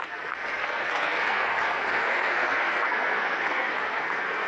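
Audience applauding, building up over the first second, holding steady, then easing slightly near the end.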